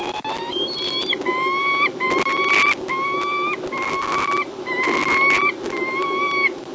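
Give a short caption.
Female peregrine falcon wailing.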